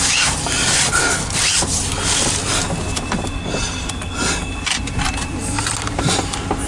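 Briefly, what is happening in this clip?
Rustling and scraping from a phone or camera being handled inside a car, in several brief swooshes with scattered clicks, over a steady low rumble.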